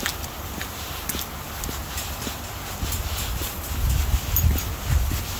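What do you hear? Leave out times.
Footsteps on a concrete sidewalk during a dog walk, in an uneven rhythm, over a low rumble, with scattered light clicks.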